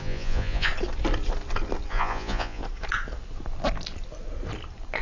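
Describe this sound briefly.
Close-miked chewing of food.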